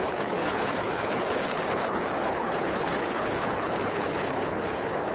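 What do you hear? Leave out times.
Wind rushing over the microphone while riding, over the steady running of a Suzuki SV650's V-twin engine at a cruise.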